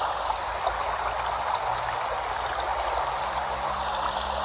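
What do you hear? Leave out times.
Running water of a stream flowing steadily, an even rushing with a few brief louder moments.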